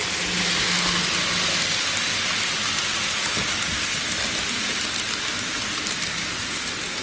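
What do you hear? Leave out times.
N-gauge model train running on layout track.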